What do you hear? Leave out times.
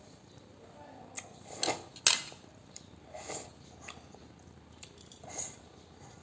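A young child eating noodles off a fork: scattered short slurps and chewing sounds.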